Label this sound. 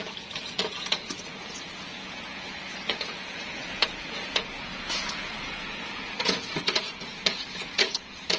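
kitchen utensils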